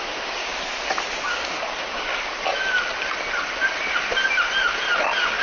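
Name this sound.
dog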